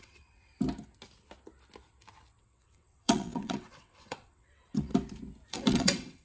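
Raw potato slices dropped one by one, then tipped off a plate, into the oiled stainless-steel inner pot of an Instant Pot: irregular soft thuds and knocks, the loudest in bunches about three seconds in and again near the end.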